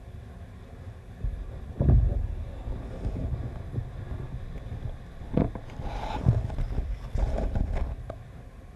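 Muffled low rumble of a GoPro Hero3 in its waterproof housing underwater, growing louder about one and a half seconds in, with several dull knocks and scrapes as the housing brushes through kelp.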